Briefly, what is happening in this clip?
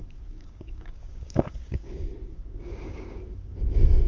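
Close-miked crackling and soft clicking as strands of wig hair are rubbed against a fuzzy microphone cover.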